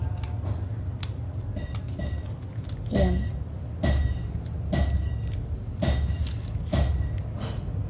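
Hands working a plastic slime tub and a strip of clear Scotch tape: light clicks, then about five knocks and crackles roughly a second apart.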